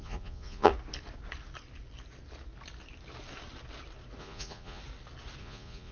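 Close-miked eating mouth sounds: chewing and smacking with a few sharp clicks, the loudest about half a second in. Later a paper towel rustles and crumples as greasy hands are wiped.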